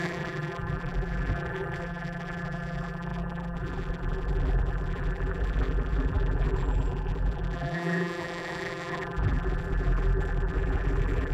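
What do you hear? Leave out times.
BMW S1000RR inline-four engine running steadily at low speed.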